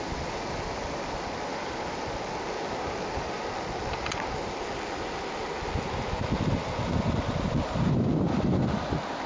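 Steady rush of water over a lake weir with wind in the open. A single sharp click about halfway through, then low rumbles of wind buffeting the microphone over the last few seconds.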